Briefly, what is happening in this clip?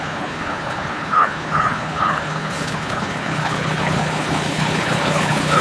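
An animal calling in short notes, in quick groups of three to five that come several times over a steady low hum.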